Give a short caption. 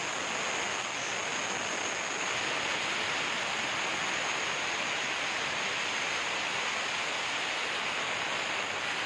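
CNC router's 6 kW, 18,000 RPM spindle milling through a white-faced board: a loud steady rushing of the bit cutting, with a thin high whine over it.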